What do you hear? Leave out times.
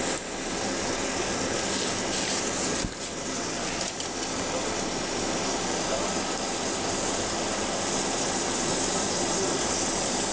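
Steady hiss of liquid nitrogen pouring from a frosted hose and boiling off on the floor. A few sharp knocks cut through.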